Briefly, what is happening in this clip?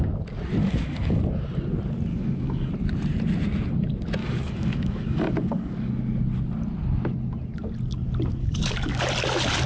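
Water slapping and sloshing against a plastic kayak hull over a steady low hum.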